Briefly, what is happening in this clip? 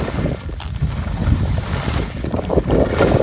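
Skis turning down a piste of fresh snow.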